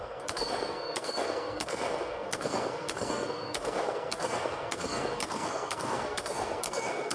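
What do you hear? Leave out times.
Maximum Defense PDX AR pistol in 7.62x39.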